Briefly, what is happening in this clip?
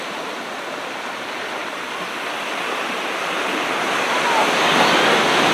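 Ocean surf washing onto the beach.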